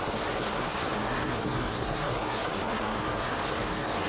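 Shortwave receiver static on 3695 kHz, in the 80-metre amateur band: a steady, even hiss of band noise with no clear voice in it.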